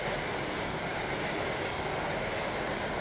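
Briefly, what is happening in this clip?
Express passenger train hauled by a ChS7 electric locomotive passing at speed.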